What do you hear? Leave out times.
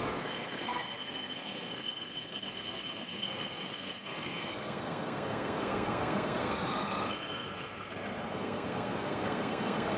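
E6 series shinkansen braking to a stop at a platform.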